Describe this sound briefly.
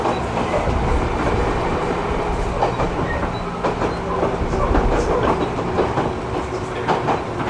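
Running noise inside the passenger car of a JR 205-series electric commuter train between stations. The wheels rumble on the rail under a steady hum.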